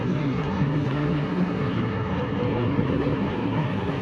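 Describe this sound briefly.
Water splashing from an overshot wooden water wheel, a steady quiet hiss.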